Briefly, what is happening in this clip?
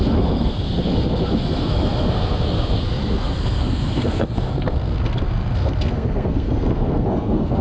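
Wind buffeting the microphone of a handlebar-mounted camera on a road bike moving at about 30 km/h, a steady loud rumble of rushing air.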